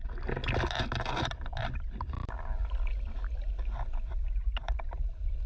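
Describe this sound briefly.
Sea water splashing and sloshing around a camera as it is dipped from the surface into the water.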